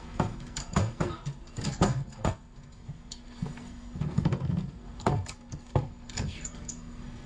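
Wooden shoe locker in use as shoes are put away: a run of sharp knocks and clicks from its door and shoes striking the wood, with a locker key jangling.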